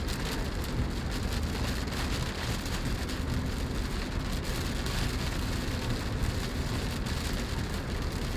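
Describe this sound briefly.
Rain pattering on the roof and windows of a Chevrolet Spark, heard from inside the cabin as a dense, steady patter, over a steady low driving rumble.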